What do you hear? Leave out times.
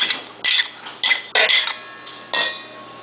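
A metal spoon clinking against a ceramic plate and a stainless steel mixing bowl while scallions are scraped off the plate: about six sharp clinks, the last two leaving the steel bowl ringing briefly.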